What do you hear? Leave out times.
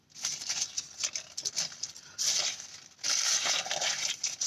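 Foil-lined paper sandwich bag crinkling and rustling as it is handled.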